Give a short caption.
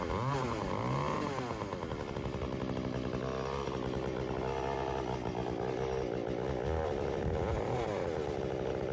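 Echo CS-345 two-stroke chainsaw cutting into wood.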